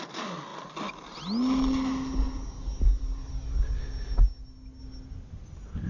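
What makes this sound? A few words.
electric motor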